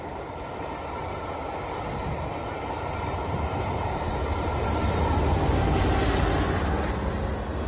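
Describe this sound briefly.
Flying Scotsman, an LNER A3 Pacific steam locomotive, passing at speed with its train of carriages.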